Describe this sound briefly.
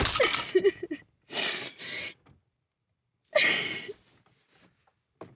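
A young woman sobbing and gasping inside a car while beating her hands against the steering wheel.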